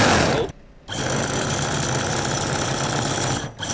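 Toyan FS-V800 miniature four-stroke V8 model engine running steadily on glow fuel, with two brief breaks in the sound, one about a second in and one near the end.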